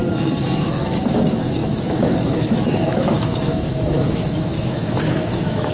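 A steady, high-pitched chorus of insects buzzing without a break, with a few soft knocks beneath it.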